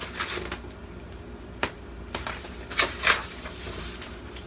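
Soft paper rustles and flicks as the pages of a picture book are turned and handled: one short flick near two seconds in, then two sharper ones around three seconds.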